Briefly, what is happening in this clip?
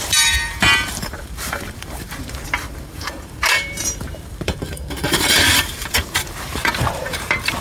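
A metal tool tapping and clinking against the furnace's steel tube. There are scattered single clinks.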